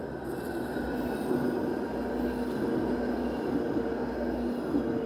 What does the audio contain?
Soundscapes > Urban
voice 11 18-11-2025 tram
Rattikka, Tram, TramInTampere